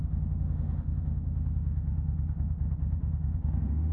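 Kawasaki VN1600 Mean Streak's V-twin engine running steadily while the motorcycle is ridden along a rutted dirt road.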